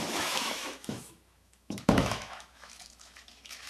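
Cardboard box rustling and scraping as a cylindrical sculpture piece is lifted out of it. There is a knock just after a second in, then a heavier thud about two seconds in as the piece is set down on a wooden floor, followed by softer handling noise.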